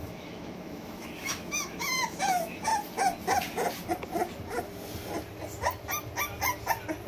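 Three-week-old American Bully puppies whimpering: a quick run of short, high calls, several a second, many falling in pitch, starting about a second in with a short lull past the middle.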